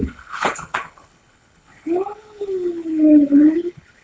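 A few light knocks, then one long drawn-out voiced call of about two seconds that rises and then slowly falls in pitch.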